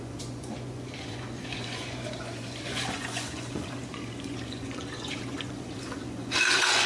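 Cranberry martini being strained from a stainless steel cocktail shaker through a Hawthorne strainer into a martini glass: a faint, steady trickle of liquid. A brief, loud rattle comes near the end.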